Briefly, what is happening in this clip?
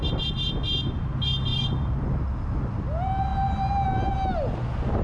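Kawasaki sport bike engine idling steadily.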